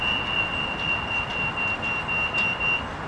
Queens University, Belfast, UK - Queens University Belfast
Recording in front of the local university, space is calmer, windy, and less commotion in the area. This is five days after the new Lockdown 2 in Belfast started.
Northern Ireland, United Kingdom, 21 October, 19:02